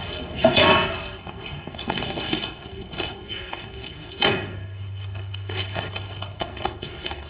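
Handling noise close to a phone's microphone: two sharp bumps, the first the loudest, with knit cloth rustling against the phone between them. A low steady hum follows the second bump for about two seconds.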